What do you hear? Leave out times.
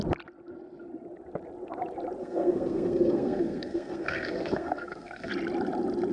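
Muffled underwater water noise picked up by a submerged waterproof camera while snorkelling.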